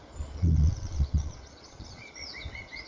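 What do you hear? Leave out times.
Wild birds singing: scattered short chirps.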